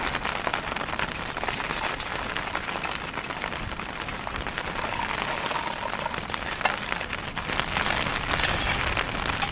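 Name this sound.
rain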